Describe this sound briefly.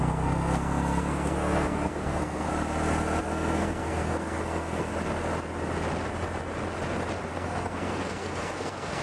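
Motorcycle engine pulling away and accelerating.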